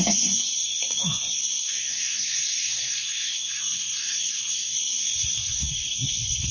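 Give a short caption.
A steady, high-pitched insect chorus with a slight pulsing shimmer, broken by a few short knocks and clicks.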